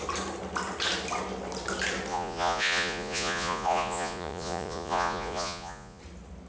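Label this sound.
water splashing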